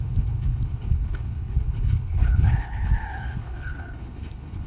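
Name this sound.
rooster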